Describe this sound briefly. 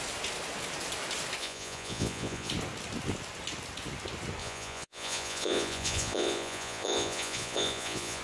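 Steady rain falling, an even hiss of drops on rooftops, walls and trees.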